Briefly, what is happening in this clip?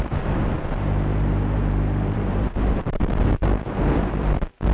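Loud steady static hiss with a low buzz on the FPV boat's onboard audio.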